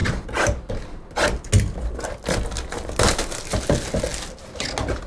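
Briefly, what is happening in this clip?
A cardboard Topps Chrome baseball hobby box being torn open by hand and its packs of cards pulled out and set down.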